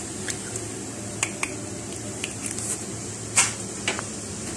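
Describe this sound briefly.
Eggs cracked with a knife over a hot non-stick pan.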